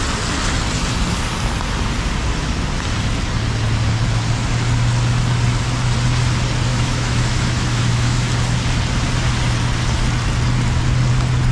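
City street traffic on rain-soaked roads: a steady hiss of tyres and engines on wet pavement. A low steady hum comes in about three seconds in and holds.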